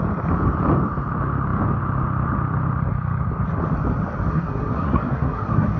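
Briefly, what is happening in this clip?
Motorcycle engine running steadily at road speed, heard from the rider's seat, under a continuous rush of wind and tyre noise.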